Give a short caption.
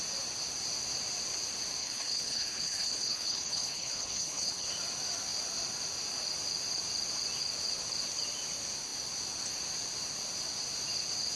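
Night insects trilling steadily in a faint, continuous high-pitched chorus of two overlapping trills, one with a fast, even pulse.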